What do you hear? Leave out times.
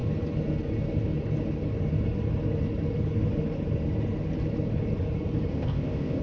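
Combine harvester running steadily while harvesting oilseed rape and unloading on the go: an even engine and threshing-machinery rumble with a constant whine.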